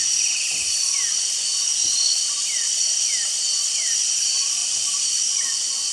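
Tropical rainforest insect chorus: a steady, shrill buzz at several high pitches, with short falling chirps repeating every half second to a second.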